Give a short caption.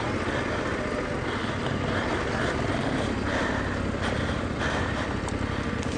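Trail motorcycle engine running steadily at low revs while riding down a rough, stepped dirt track, with scattered knocks and thuds from the bike going over bumps.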